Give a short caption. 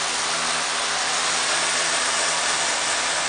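Rotary hammer drill boring an anchor hole into a building wall.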